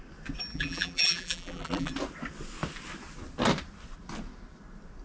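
Small clicks and knocks of parts being handled by hand, with one sharp metallic clink about a second in and a duller knock a little past halfway.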